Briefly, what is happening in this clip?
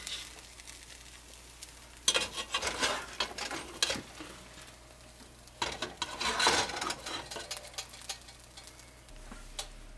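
A spatula scraping and knocking around a cast-iron skillet in three bursts of strokes, with fish frying quietly in the pan between them. A steady low hum runs underneath.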